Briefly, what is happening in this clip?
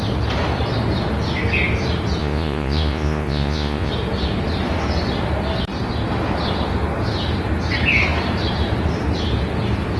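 Birds chirping.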